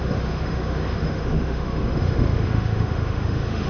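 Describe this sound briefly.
Steady city road-traffic noise with a low engine hum, heard from a moving motorcycle.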